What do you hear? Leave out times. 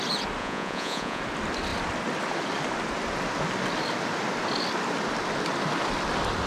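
Shallow mountain stream rushing steadily over rocks and cobbles, heard close to the water.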